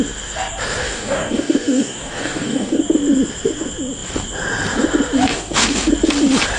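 Domestic pigeon cooing repeatedly in low, warbling calls. A few sharp clicks come about six seconds in.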